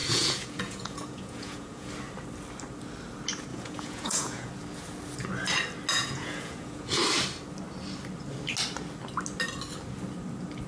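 Small clinks and taps on a stainless steel bowl as a toddler feeds herself by hand: three sharp clinks spaced a couple of seconds apart, with a couple of softer, longer noises between them over a faint steady hum.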